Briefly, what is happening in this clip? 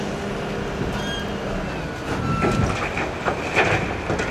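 Heavy diesel engines running steadily.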